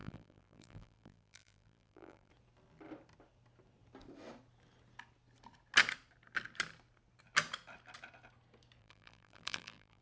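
Small clicks and snaps of pliers, string and stringing-machine parts while a racquet string's tie-off knot is pulled tight. It starts as soft rustling of string and hands; from about six seconds in come sharp irregular clicks, the loudest about six and seven and a half seconds in.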